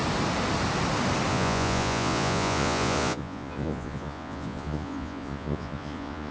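Water rushing steadily over a low river weir, a loud even roar of white water. About halfway it cuts abruptly to a much quieter outdoor background with a faint steady hum of distant traffic.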